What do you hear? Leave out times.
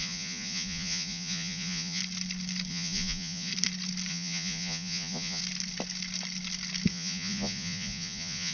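Underwater ambience: a steady crackling fizz with scattered sharp clicks, the sound of snapping shrimp on a rocky seabed.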